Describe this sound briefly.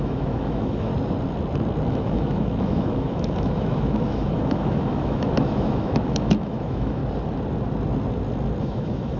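Steady wind rushing over the microphone of a camera on a moving bicycle.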